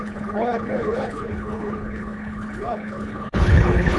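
Car alarms set off by the earthquake, wailing with a pitch that sweeps quickly up and down over a steady hum. About three and a half seconds in, the sound cuts to a louder alarm with a faster up-and-down wail.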